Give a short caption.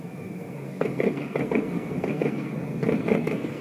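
Fireworks display going off across the harbor.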